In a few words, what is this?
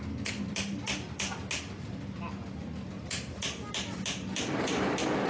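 hammer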